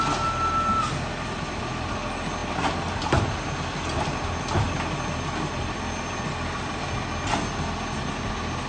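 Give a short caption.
Side-loading garbage truck running at a standstill while its hydraulic arm lifts wheelie bins and tips them into the hopper: a steady engine hum and a steady whine, broken by scattered clanks and knocks from the bins and arm.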